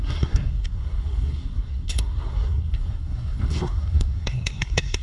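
Small steel parts of a side-by-side shotgun action clicking and tapping against each other as they are handled and fitted, with a quick run of light metallic clicks near the end. A steady low hum runs underneath.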